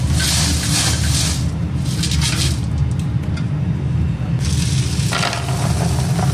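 Silver granules rattling and hissing against the inside of a steel pot, then pouring out onto a sheet in a gritty rush near the end. A steady low rumble runs underneath.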